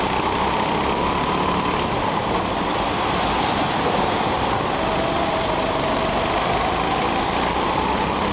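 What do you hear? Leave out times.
Rental go-kart engine running hard.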